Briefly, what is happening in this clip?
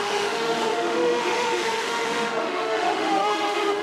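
A pack of modlite race cars running laps on a dirt oval: several engines sound at once and mostly hold a steady pitch.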